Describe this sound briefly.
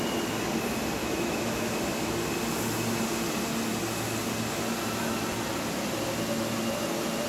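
New York City subway train running in the station: a steady rumble with a low hum and a faint high whine.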